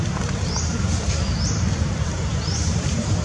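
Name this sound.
chirping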